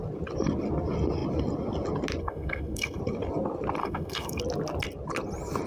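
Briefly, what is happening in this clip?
A person chewing a mouthful of rice and fish curry close to the microphone: wet, soft mouth noises with sharp clicks and smacks scattered throughout.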